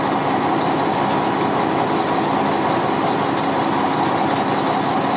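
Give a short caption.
Diesel engine of a 2007 Mack CV713 winch truck idling steadily.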